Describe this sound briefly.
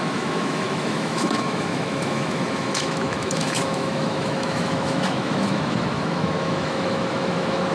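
Steady distant city traffic noise heard from a high-rise rooftop.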